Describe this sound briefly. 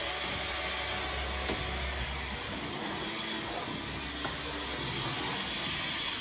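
Dyson cordless stick vacuum running steadily, with a couple of light knocks.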